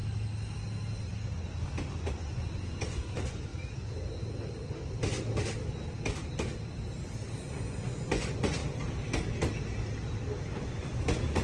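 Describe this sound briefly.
Vietnam Railways passenger train rolling past close by: a steady low rumble of the coaches, with the wheels clacking over the rail joints in irregular clusters.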